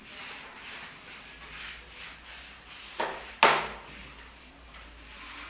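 Grated coconut pulp being rubbed and pushed across a bare concrete floor, a soft, faint scraping, with two short louder knocks a little past halfway, the second the louder.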